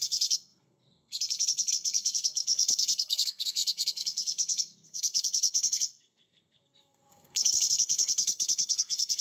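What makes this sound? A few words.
leafbird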